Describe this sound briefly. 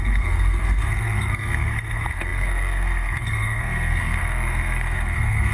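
Polaris RZR Turbo side-by-side under way, its turbocharged engine running loud and steady.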